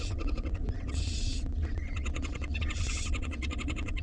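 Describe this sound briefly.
Tiny barn owl nestlings begging as they are fed: a faint, fast chittering of ticks, broken by about six short hisses.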